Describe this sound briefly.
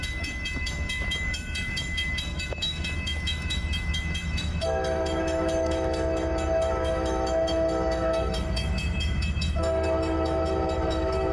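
A train running with a steady low rumble while its locomotive sounds a multi-note horn.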